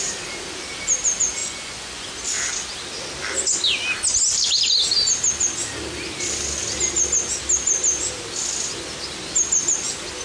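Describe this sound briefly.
Birds singing and calling: repeated short high chirps in twos and threes and a few brief trills, over a steady background hiss.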